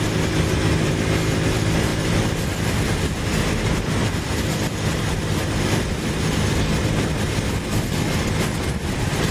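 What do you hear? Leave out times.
Ducati motorcycle's twin-cylinder engine running steadily at freeway speed under a rush of wind.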